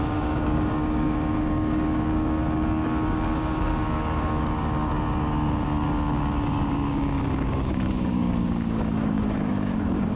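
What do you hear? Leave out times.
Motorcycle engine accelerating up through the gears: the pitch climbs and steps back at each of about three shifts.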